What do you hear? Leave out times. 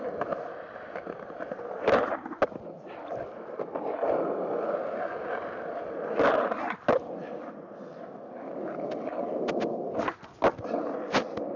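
Skateboard wheels rolling on asphalt, broken by about a dozen sharp clacks of the board popping, landing and striking a concrete curb.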